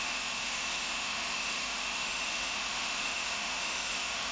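Hilti 12-volt impact driver hammering continuously under heavy load on a fastener in a wood stump. It makes a steady, rapid rattle with a constant high whine that does not change.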